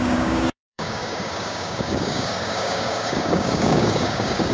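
A Link-Belt hydraulic excavator's engine running with a steady whine, cut off abruptly about half a second in. After that comes a steady noisy rumble of excavators working a dirt pile.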